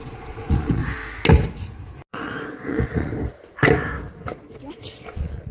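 Stunt scooter rolling on asphalt, with two sharp clacks of the scooter striking the ground, about one and a half seconds and four seconds in, during a no-foot fly-out trick.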